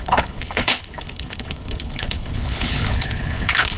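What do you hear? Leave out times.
Wood fire burning in a wood stove, crackling with sharp pops and snaps at irregular intervals over a low steady rumble.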